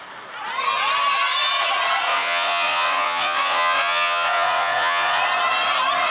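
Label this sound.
starting pistol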